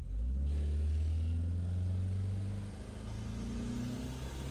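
Turbocharged mini truck's engine pulling under acceleration, its pitch climbing steadily, dipping about three seconds in, then climbing again. The ignition timing has been taken almost entirely out of the engine, which leaves it slow.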